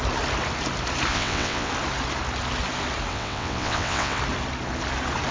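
Calm sea water lapping at a pebble shore: a steady, soft wash.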